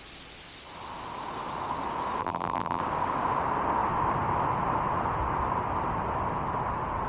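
Waterfall: water pouring over a rock lip and crashing into the gorge below, a steady rushing noise that swells about half a second in and then holds loud.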